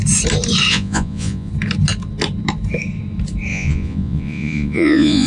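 Clicks and taps of plastic laptop casing parts being handled and pried loose by gloved hands, with a few short squeaks in the middle. A brief low voiced grunt, falling in pitch, near the end.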